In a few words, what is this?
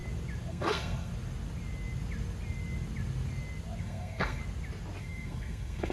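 animal call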